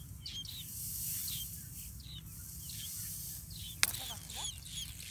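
Common tailorbird chicks begging in the nest: short, high, thin cheeps repeated about twice a second over a steady high hiss. One sharp click comes about two-thirds of the way through.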